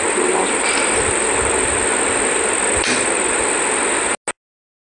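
A single sharp plastic click about three seconds in, the lid of a wireless earbuds charging case snapping open, over a steady high-pitched hiss. The sound cuts out completely for about a second near the end.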